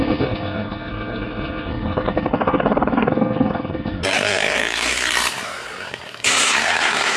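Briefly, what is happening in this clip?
Dirt bike engines revving up and down in a string of short clips, the pitch rising and falling with each twist of the throttle.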